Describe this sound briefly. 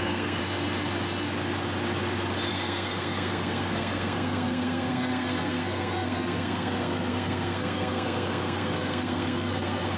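Steady industrial-hall noise: a constant hiss over a low machine hum.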